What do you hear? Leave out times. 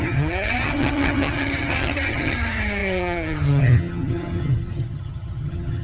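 Honda Accord Euro R (CL7) 2.0-litre K20A four-cylinder engine heard through a Mugen titanium sport exhaust and sport-catalyst manifold.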